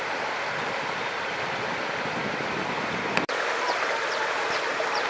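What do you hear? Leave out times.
Steady rush of flowing river water.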